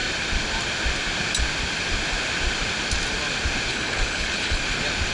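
River rapids rushing steadily through a rock gorge, with irregular low thumps throughout and one sharp click about one and a half seconds in.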